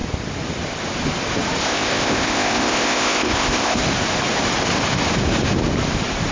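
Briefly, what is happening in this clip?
Whitewater rushing steadily through a big river standing wave, a continuous churning of water, with wind buffeting the microphone in gusts.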